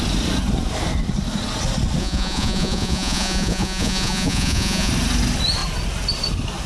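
A loud, steady low rumbling noise, with a few short, high bird chirps about five and six seconds in.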